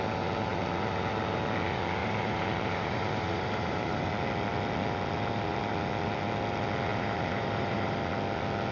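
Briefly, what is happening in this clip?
Engine and propeller of a weight-shift ultralight trike running steadily in flight, heard from on board as a constant drone with a steady hum.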